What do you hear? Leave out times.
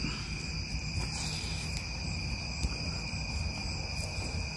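Crickets chirping in a steady, continuous chorus, a constant high trill over a faint low background rumble.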